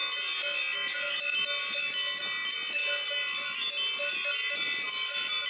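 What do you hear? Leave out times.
Many cowbells on a moving herd of cows clanging and ringing together in a dense, continuous jangle.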